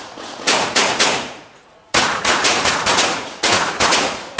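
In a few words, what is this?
pistol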